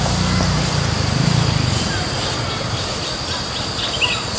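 Outdoor ambience of insects buzzing steadily at a high pitch. A faint low hum underlies the first two seconds, and a few faint chirps come near the end.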